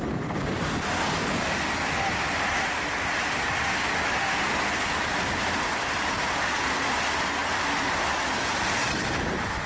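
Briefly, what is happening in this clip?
Two coupled ICE T high-speed electric multiple units passing at speed.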